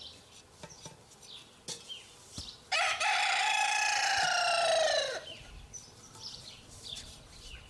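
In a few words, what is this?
rooster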